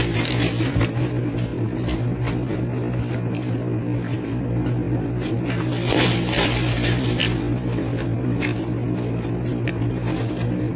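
Paper food packaging and a small sauce packet being handled close to the microphone: crinkling and tearing with scattered short clicks, the loudest a sharp snap about six seconds in. A steady low hum runs underneath.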